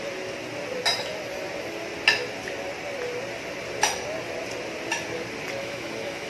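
Metal spoon clinking against a plate while eating, four sharp clinks about a second apart, the second the loudest.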